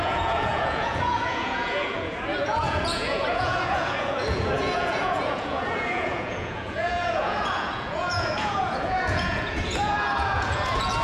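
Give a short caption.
Dodgeball play in a gymnasium: many players shouting and calling over one another, with dodgeballs bouncing and smacking on the hardwood floor several times. The sound carries the reverberation of a large hall.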